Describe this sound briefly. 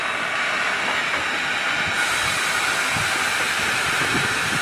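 Steady hiss of steam from two double-headed steam locomotives, a 2-10-0 and a 4-8-0, moving slowly, with a few faint low rumbles.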